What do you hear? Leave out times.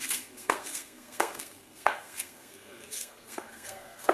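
A person's footsteps on a concrete path.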